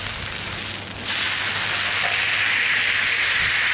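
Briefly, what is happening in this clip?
Picanha beef roast sizzling loudly as it is seared on its side on a hot brasero-plancha.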